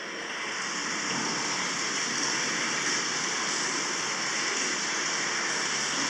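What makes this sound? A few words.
falling water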